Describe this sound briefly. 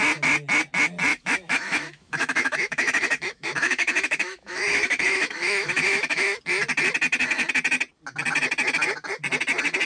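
Loud, nearly continuous duck quacking, many calls overlapping with short breaks.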